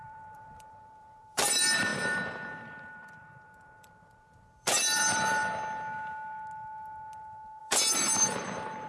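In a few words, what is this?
revolver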